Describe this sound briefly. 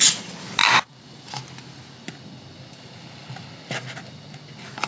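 A motorcycle inner tube and a small plastic squeeze bottle being handled.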